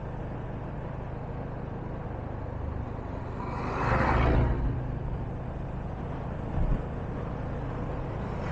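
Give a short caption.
Yamaha FZ25's single-cylinder engine running steadily at cruising speed, heard through wind rush on a bike-mounted camera's microphone.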